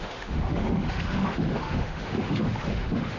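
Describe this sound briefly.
River water rushing and splashing around a paddled boat on a river descent, with wind buffeting the microphone.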